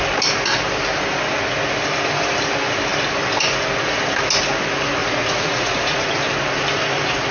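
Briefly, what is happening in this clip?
Soldering iron on an 18650 cell terminal and nickel strip, solder flux sizzling with about ten scattered sharp crackles and spits over a steady hiss.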